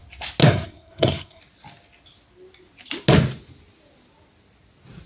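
Partly filled plastic water bottle being flipped: three sharp plastic knocks, about half a second, a second and three seconds in. The last knock is the bottle landing upside down on the cap of a plastic milk bottle.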